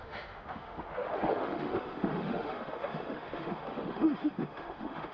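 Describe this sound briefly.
River water sloshing, gurgling and splashing in small irregular bursts around people wading in a shallow river and reaching underwater.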